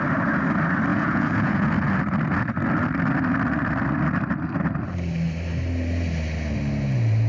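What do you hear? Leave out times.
Turbocharged drag-racing jet ski running at full throttle, its engine sound mixed with the dense rush of water spray and wind.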